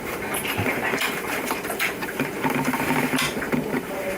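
Wolf pup suckling from a milk bottle: faint, irregular wet clicks and smacks, a few of them sharper, with a short low hum about halfway through.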